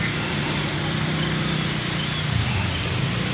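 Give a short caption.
Insects chirring steadily in a thin, high-pitched drone over the fields, with a low steady hum underneath.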